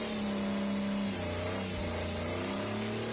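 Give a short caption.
Full-size van's engine held at high revs in a burnout, its rear tyres spinning on the asphalt in a dense hiss and screech.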